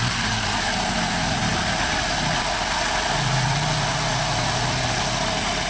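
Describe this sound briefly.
Water hissing from a hose spray nozzle onto the convertible-top linkage and base plate.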